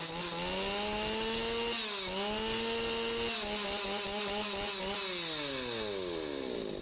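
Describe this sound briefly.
Shindaiwa 352 two-stroke chainsaw (35 cc) running.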